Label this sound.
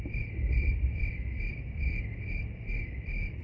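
cricket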